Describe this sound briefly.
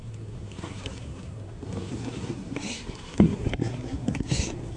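Small jon boat moving slowly on calm water up to a bank.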